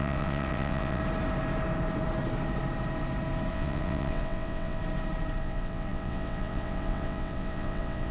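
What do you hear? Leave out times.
Helicopter turbine engine and rotor running steadily, heard from inside the cabin: a continuous low rotor rumble under a steady turbine whine.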